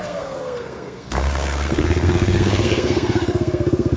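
Small engine of a homemade mini tractor running under load while pulling a loaded trolley. It dips briefly, then grows louder about a second in, and settles into a rapid, even firing beat.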